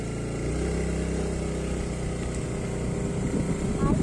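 Small motorbike engine running steadily at low revs, picking up slightly a little under a second in.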